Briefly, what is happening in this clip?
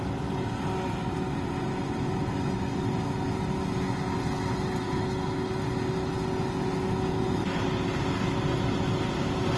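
Hyena 700 self-propelled silage harvester and a Deutz-Fahr tractor running together under load while harvesting: a loud, steady engine drone with a strong hum.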